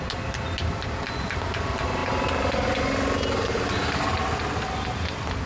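Quick, sharp taps of a barber's hands striking the scalp in a percussive head massage, about three or four a second. A vehicle on the wet road swells and fades in the middle.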